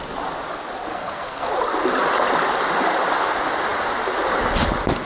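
Sea water sloshing and splashing around a kayak as it is paddled through a sea cave, growing louder about two seconds in. A single sharp knock sounds near the end.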